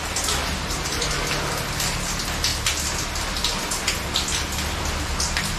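Steady rain falling, with many individual drops splashing close by at irregular moments, over a low steady rumble.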